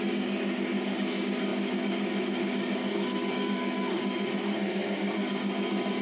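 Small CNC lathe's tool post milling attachment running, its motor spinning a 1.6 mm drill with a steady, fast-pulsing hum, while the drill is fed toward a brass part. A higher tone comes and goes a few times over the hum.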